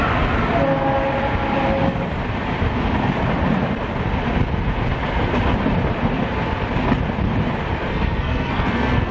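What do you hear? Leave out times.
Running noise of an express passenger train at speed, heard from aboard: wheels rolling and clattering over the rail joints, with rushing air.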